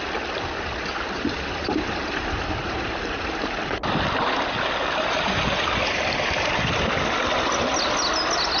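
Water from a small spring trickling and running steadily, a little louder in the second half.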